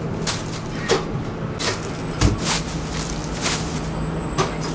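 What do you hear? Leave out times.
Paper crinkling and rustling as falafel wraps are wrapped and handled, with scattered clicks and knocks over a steady low hum.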